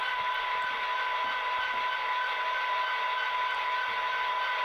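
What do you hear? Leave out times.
Diesel locomotive idle sound from a SoundTraxx Tsunami 1 decoder in an HO-scale Athearn Genesis SD70, played through the model's small onboard speaker with no deep bass. It runs steadily.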